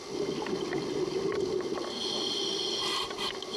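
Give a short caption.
Scuba regulator breathing underwater.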